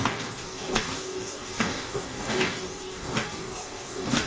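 Kitchen knife chopping fresh spinach leaves on a cutting board: about six sharp chops, roughly one a second.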